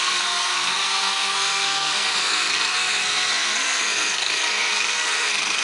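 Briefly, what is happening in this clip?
Handheld electric power tools with sanding discs running against carved wood. The motor whine sags and recovers in pitch again and again as the discs are pressed into the wood.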